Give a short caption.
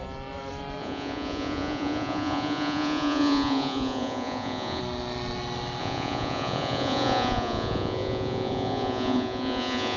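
Several propeller-driven radio-controlled model airplanes flying past together, their engines droning at slightly different pitches.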